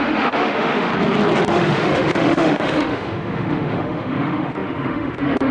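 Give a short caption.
Panavia Tornado jet flying manoeuvres, its two RB199 turbofan engines loud and steady.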